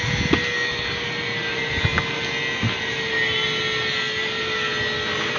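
A steady engine drone at one pitch that sinks slightly over the seconds, with a few light knocks.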